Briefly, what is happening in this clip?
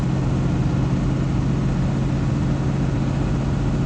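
Semi truck's engine and road noise heard inside the cab while cruising on the highway.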